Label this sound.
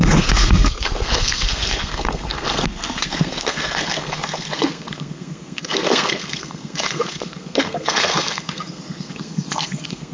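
fish splash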